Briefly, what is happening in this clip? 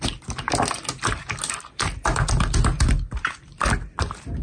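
Clear slime being stretched, pressed and folded by hand, giving off irregular sticky clicks and snaps, with a few longer squishing passages.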